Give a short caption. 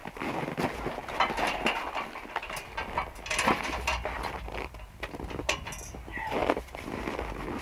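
Steel scaffold frames and locking pins being handled, making scattered short metal clicks and knocks, with a few bits of low talk.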